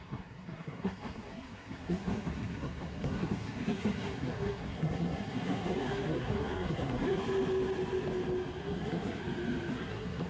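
Commuter electric multiple-unit train running along the station platform, growing louder as it arrives, its wheels clicking over the rail joints. From about halfway a steady whine, falling slightly in pitch, joins in as the train slows.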